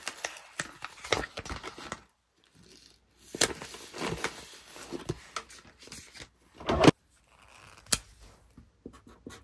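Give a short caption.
Paper sticker sheets rustling and flexing in the hands, with a sticker peeled off its backing and pressed onto a plastic bubble mailer. Irregular rustling broken by several sharp crackles and taps, with short quiet gaps between.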